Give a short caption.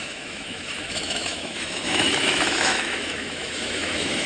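Snowboard bindings being strapped in: scattered quick ratchet clicks and plastic scrapes, with rustling of gear against snow.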